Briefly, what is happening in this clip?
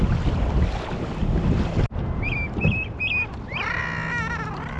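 Water splashing at a kayak's bow.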